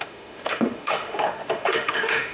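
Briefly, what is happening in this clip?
Small metallic clicks and taps of a feeler gauge and open-end wrench against the rocker arm and jam nut of a Kohler Courage XT engine's valve train as the valve clearance is rechecked.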